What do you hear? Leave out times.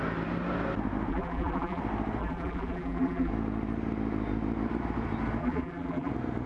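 Motorcycle engine running at low speed, heard from on the bike, its pitch stepping up and down a few times with the throttle, over road and wind noise.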